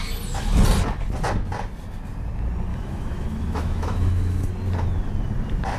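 Cabin of a Dietrich City 21 minibus on a Fiat Ducato base, driven fast over rough road: a steady low engine drone, with the body and fittings creaking and knocking over the bumps. The creaking is a sign of a worn, unreliable bus.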